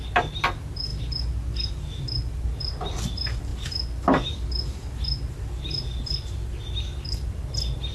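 Crickets chirping steadily, about two or three short high chirps a second, with a few faint clicks and one sharp knock about three and a half seconds in.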